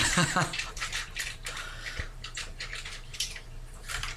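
Water draining from an opened plastic tofu package into a stainless steel bowl, followed by light clicks and rustles of the package being handled. A short bit of voice comes right at the start.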